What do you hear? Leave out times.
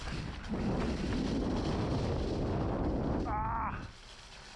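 Mountain bike riding down a wet forest trail: a loud rumble of wind buffeting the microphone and the tyres and bike rattling over rough ground.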